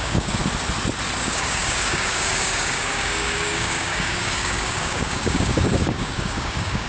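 Flooded city street: a steady hiss of water with cars driving through it. Irregular low buffeting thumps on the phone microphone are loudest about five and a half seconds in.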